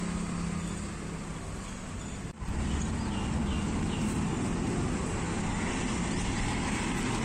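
Steady outdoor background noise with a low hum and a few faint, short bird chirps. The sound drops out for a moment about two seconds in, then comes back slightly louder.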